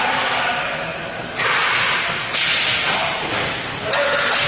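Ball hockey play in an arena: sharp cracks of stick and ball impacts, three of them spaced about a second apart, each trailing off in a long echo through the hall.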